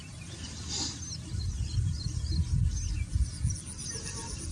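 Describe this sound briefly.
Pheasant-tailed jacana calling repeatedly in short high notes.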